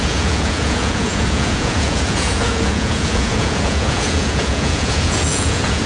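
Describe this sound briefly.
Loaded covered hopper cars of a freight grain train rolling past at speed: a steady, loud rumble and rattle of steel wheels on the rails.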